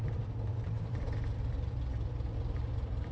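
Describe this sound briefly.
Engine of an early antique touring car running steadily as the car drives slowly, an even low rumble with no pauses.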